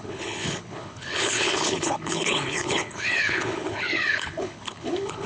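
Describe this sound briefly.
Close-up mouth sounds of a man eating pork and rice by hand: chewing with many sharp wet clicks and lip smacks.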